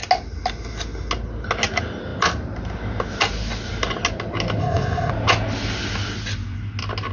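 Irregular plastic and metal clicks and taps from a Husqvarna 120 Mark II chainsaw's side cover and bar being handled while its chain tensioner screw is turned. A faint low hum swells in the middle.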